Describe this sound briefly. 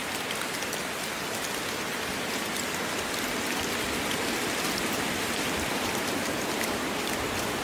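Steady rain throughout.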